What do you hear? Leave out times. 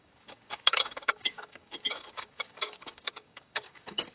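Scattered clicks, taps and clanks of steel tubing and clamps being handled, set and tightened on a welded steel frame.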